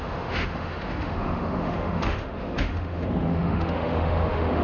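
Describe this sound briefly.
Riding noise picked up by a bicycle-mounted camera: steady wind and tyre rumble, with a few sharp clicks and rattles from the bike.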